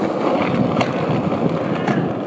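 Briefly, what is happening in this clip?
Skateboard wheels rolling on asphalt and concrete, with several sharp clacks of the board hitting the ground.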